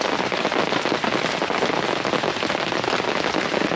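Heavy rain drumming on a fabric pop-up canopy overhead: a dense, steady patter of countless drops.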